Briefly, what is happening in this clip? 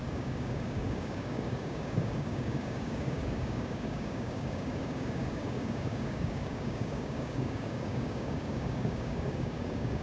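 Muddy flash-flood water rushing in a torrent down a concrete street channel and spilling over a rocky drop: a loud, steady rush of water.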